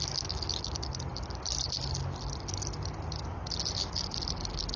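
Fingers rubbing and rustling through hair on the scalp close to the microphone, in crackly bunches of high hiss: around the start, about two seconds in, and again near the end. A low steady hum lies underneath and stops just before the end.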